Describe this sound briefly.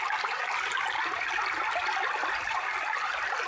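Small forest stream babbling steadily over logs and stones, a dense, even trickling without pause.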